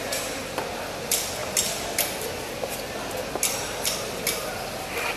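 Irregular sharp knocks of knives striking wooden chopping blocks, about two or three a second, over a steady background hubbub.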